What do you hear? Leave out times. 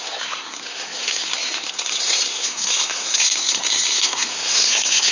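Water from a garden hose spraying onto a baby elephant and splattering on the muddy ground: a steady hiss full of small crackling splashes.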